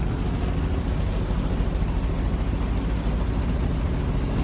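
Helicopter engine and rotor running: a steady, loud low drone.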